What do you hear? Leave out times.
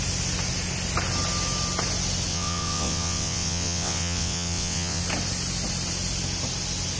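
Steady pallet-shop din: a low machine hum under a constant hiss, with a few light knocks of wooden boards being handled.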